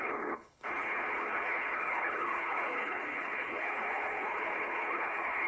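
Icom IC-R8500 communications receiver in sideband mode giving steady shortwave band hiss. The hiss cuts out for a moment under half a second in as the mode is switched from LSB to USB. Faint whistling tones glide down and later up through the hiss as the dial is tuned.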